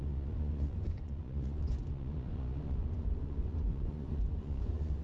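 Steady low rumble of engine and road noise inside the cab of a moving truck.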